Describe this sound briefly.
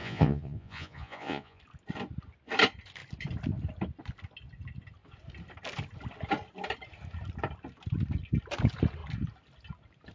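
Water sloshing and splashing around a small wooden fishing boat, with irregular knocks on the hull and low rumbling gusts.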